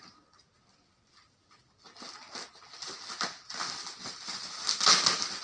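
Plastic bag crinkling and rustling as it is handled and cut open with scissors, starting about one and a half seconds in and loudest near the end.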